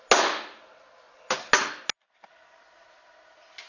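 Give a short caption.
About five sharp metallic strikes, two of them loud with a short ring, as a punch marks hole centres on an aluminium mould block lying on a steel bench; later, fainter clicks of the block being handled. A steady hum runs underneath.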